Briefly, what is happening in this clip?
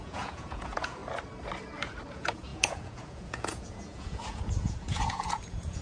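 Plastic fan base housing and loose parts being handled and set down on a tile floor: scattered clicks and knocks.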